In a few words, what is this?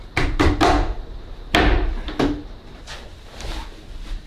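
nightstand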